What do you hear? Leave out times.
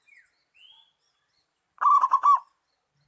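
Zebra dove (perkutut) cooing.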